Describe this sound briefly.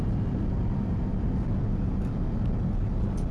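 Airbus A330-200 jet engines and rushing airflow heard from inside the passenger cabin during the landing approach: a loud, steady noise with faint whining fan tones over it.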